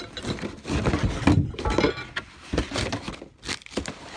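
Paper and cardboard packaging being handled: rustling and crinkling of the instruction sheet and box, with scattered light knocks and clicks.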